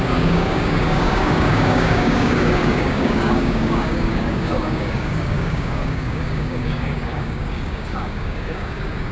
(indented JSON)
{
  "title": "Sung Chiang road - Sitting on the roadside",
  "date": "2012-10-09 15:23:00",
  "latitude": "25.04",
  "longitude": "121.53",
  "altitude": "12",
  "timezone": "Asia/Taipei"
}